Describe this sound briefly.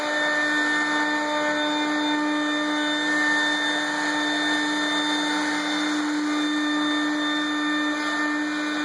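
Router spindle on a KUKA six-axis robot arm milling MDF: a steady whine with fixed tones over the hiss of the cutter in the board, unchanging as the arm moves.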